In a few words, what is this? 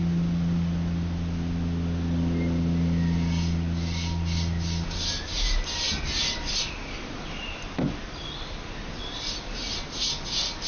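paintbrush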